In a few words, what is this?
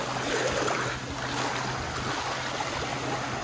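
wind and water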